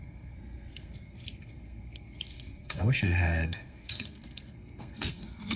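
Light clicks and taps of Hot Wheels die-cast toy cars being handled and set down on a wooden tabletop, several separate knocks. A brief murmur of a man's voice a little past two and a half seconds in.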